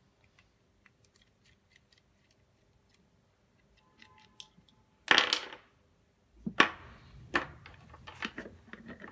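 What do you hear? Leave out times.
Brass pipe fittings clinking and knocking as they are handled on a wooden workbench, with a few sharp knocks standing out, and stretches of rubbing and rustling as hemp sealing fibre is wrapped onto the threads.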